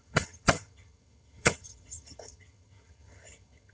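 Three sharp slaps of foam-padded LARP swords striking shields and bodies in a fast exchange: two hits close together, the second the loudest, and a third about a second later.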